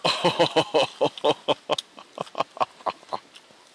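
A man laughing hard, a rapid run of breathy ha's at about five a second, loudest at first and trailing off into wheezy gasps.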